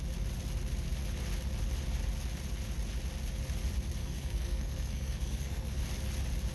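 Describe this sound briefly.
Steady drone inside a semi-truck cab cruising on a rain-soaked highway: a deep engine and road rumble under an even hiss of wet tyres and rain on the windshield.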